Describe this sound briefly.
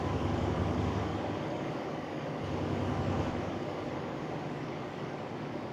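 A diesel train's engine running steadily while the train stands at the platform.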